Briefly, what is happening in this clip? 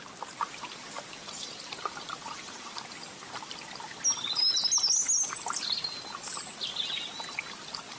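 A shallow stream trickling over stones.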